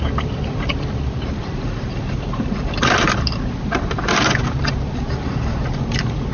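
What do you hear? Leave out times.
Close-miked chewing and biting of fast food, with a few short louder noises from the food or its paper wrapper. A steady low hum of the car cabin runs underneath.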